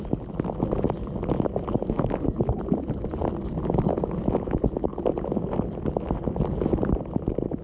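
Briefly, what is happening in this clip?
Dishwasher wash cycle heard from inside the tub: the spray arms throw water over the dishes and walls in a dense, muffled rush, broken by constant irregular splashes as jets strike the camera.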